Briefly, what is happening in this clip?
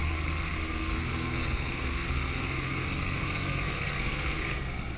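M35A2 deuce-and-a-half's turbocharged multifuel inline-six engine running under load, heard from inside the cab while driving.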